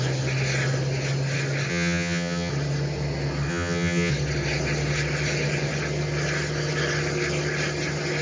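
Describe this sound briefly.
Airbus A320-family airliner's jet engine running steadily at low power during engine start: a loud, even drone with a low hum underneath and thin, steady high-pitched tones.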